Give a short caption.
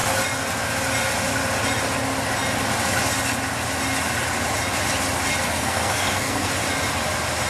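Amtrak passenger train, led by a GE P42DC diesel locomotive, passing close by at speed: a steady loud rush of steel wheels on the rails as the coaches roll past.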